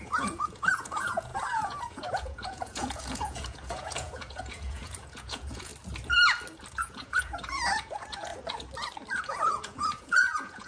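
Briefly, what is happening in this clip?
A litter of 22-day-old Dalmatian puppies squeaking and whimpering: many short, high cries throughout.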